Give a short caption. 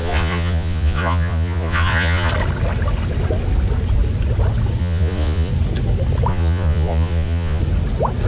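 Water sloshing and splashing around a person wading waist-deep while paying out a gill net, with scattered small splashes and drips over a steady low rumble.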